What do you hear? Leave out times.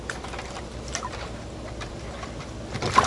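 Water sloshing and splashing in a shallow plastic kiddie pool as a French bulldog moves about in it.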